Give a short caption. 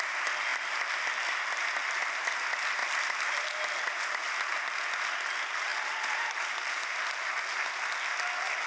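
Large audience applauding.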